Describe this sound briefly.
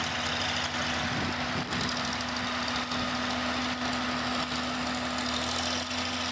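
Six-cylinder diesel engine of a 1966 Case 930 Comfort King tractor running steadily as the tractor is driven.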